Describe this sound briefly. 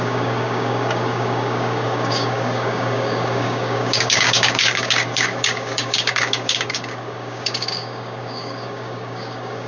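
Aerosol can of adhesion promoter spraying in long hissing passes over a steady spray-booth fan hum.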